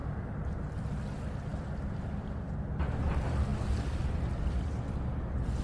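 Steady low rumble of a distant freight train of tank cars rolling across a long trestle, growing a little louder about halfway through.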